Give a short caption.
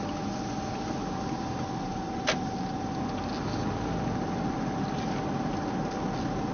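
Car driving slowly, heard from inside the cabin: a steady low engine and road rumble with a faint steady whine.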